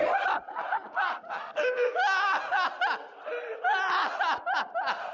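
A young man laughing hard in quick repeated bursts, a wavering, breathy cackle.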